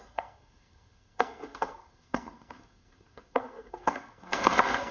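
Plastic clicks and knocks as the food processor's bowl and lid are handled and fitted. About four and a half seconds in, the food processor's motor starts, blades chopping frozen banana and strawberry chunks.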